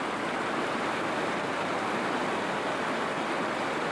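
Shallow rocky river rushing over stones: a steady, even rush of water.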